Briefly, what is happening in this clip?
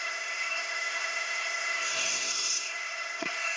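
An electric power tool running with a steady high motor whine.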